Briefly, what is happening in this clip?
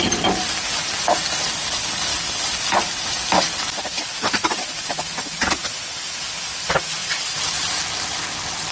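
Cuttlefish and vegetables sizzling in a hot pan while they are stirred with a wooden spatula to work in the gochujang. A steady frying hiss.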